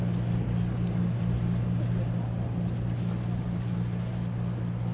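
A fishing boat's engine running steadily: a low, even hum over a constant rush of noise.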